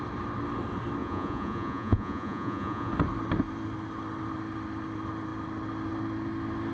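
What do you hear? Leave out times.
Motorcycle engine running steadily at an even cruising speed.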